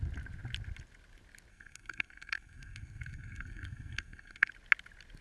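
Underwater sound of moving water: a low rushing surge that swells and fades in waves, over a steady fine crackle with scattered sharp clicks, two of them loudest a little past the middle.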